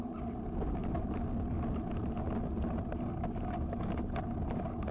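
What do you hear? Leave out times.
Off-road vehicle engine running loud and steady while driving over a rough dirt track, with short knocks from the bumpy ground and wind on the microphone.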